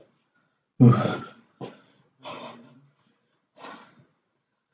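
A man sighing and breathing hard, winded after a cardio workout: one loud, partly voiced sigh about a second in, then three quieter breaths.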